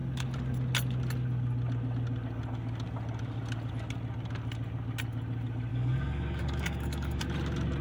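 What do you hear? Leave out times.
Big-block 454 (7.4 L) gas V8 in a 1994 Chevy 2500 pickup running loud through an exhaust cut open ahead of the catalytic converter, heard from inside the cab while driving slowly. The deep engine drone shifts pitch abruptly a few times, and light rattles and clicks come through over it.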